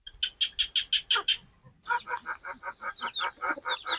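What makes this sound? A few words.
duck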